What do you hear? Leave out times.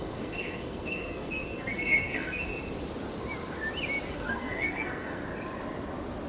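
Birds chirping and calling again and again in short, quick notes, over a steady low rumble of outdoor background noise.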